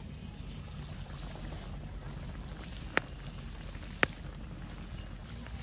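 Battered catfish frying in hot oil in a cast-iron skillet over a campfire: a steady sizzle that starts just after the beginning and grows louder near the end as another piece is lowered in. Two sharp pops about a second apart come midway.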